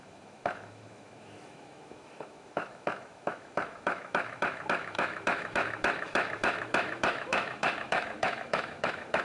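Hammer driving nails into a wooden board: a few single blows, then from about three seconds in a steady run of quick strokes, about three or four a second, getting louder.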